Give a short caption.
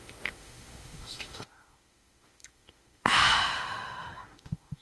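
Close-miked drinking from a plastic water bottle: sips and swallowing with small clicks.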